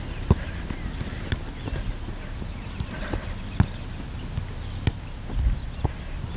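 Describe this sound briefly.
Soccer ball being kicked up into the air.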